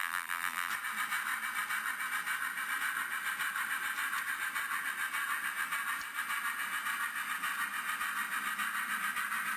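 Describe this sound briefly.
Sound of an H0n3 model steam train running. First a steady hiss.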